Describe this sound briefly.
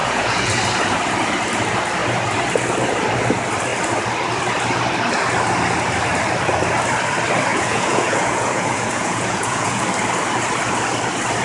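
Steady rain falling, an even hiss of water that holds without a break.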